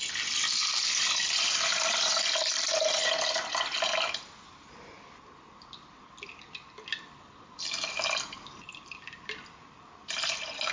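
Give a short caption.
Kitchen preparation sounds.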